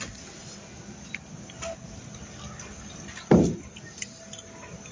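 Fresh butter being gathered by hand from buttermilk in a clay pot and lifted out in a lump: small wet clicks and squelches, then one loud, short slosh that drops in pitch about three and a half seconds in.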